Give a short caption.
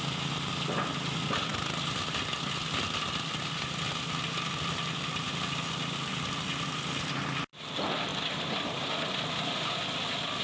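5.5 HP petrol engine running steadily, driving a mini plastic shredder as it chops plastic oil bottles into flakes.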